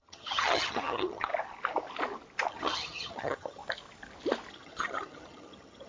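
A small hooked fish thrashing at the water's surface close to the bank on a spinning line, making a run of irregular splashes that start about a third of half a second in.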